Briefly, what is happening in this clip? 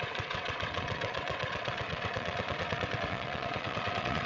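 Single-cylinder Dongfeng diesel engine of a Quick Impala two-wheel hand tractor running steadily while ploughing a flooded rice paddy.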